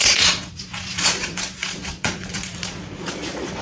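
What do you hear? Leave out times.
Clothing and a gun belt with its holster and tourniquet being handled.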